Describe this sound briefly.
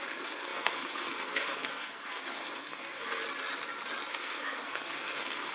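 Fish curry bubbling and sizzling at a hard boil in a nonstick pan, with a steel ladle stirring through it and a few sharp clicks.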